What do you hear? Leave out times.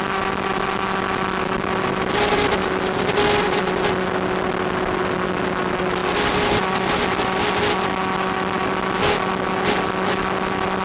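Electric motor and propeller of a Skywalker FPV plane running at steady cruise throttle, a steady pitched drone heard over the plane's 5.8 GHz video link; the pitch eases slightly lower late on. Short bursts of radio static crackle through it several times where the video signal breaks up close to the receiver.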